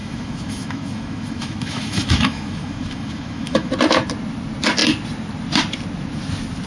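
Mechanism of a 1953 Hasselblad 1000F medium-format camera being worked by hand, giving a series of sharp mechanical clicks and clacks. The loudest are a quick pair about four and a half seconds in and a single sharp clack about a second later, with softer clicks before and after.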